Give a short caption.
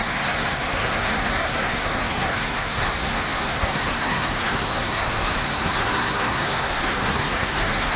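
Engine-driven corn sheller running steadily under load, its small stationary engine and threshing drum making a constant mechanical din, with the hiss of shelled corn kernels pouring down the chute.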